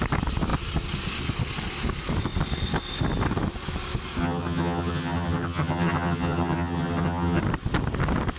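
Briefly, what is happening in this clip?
Road traffic heard from a moving vehicle.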